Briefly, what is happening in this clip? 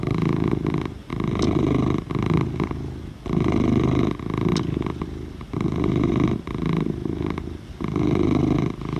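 Domestic cat purring loudly and steadily, the purr swelling and fading with each breath in and out.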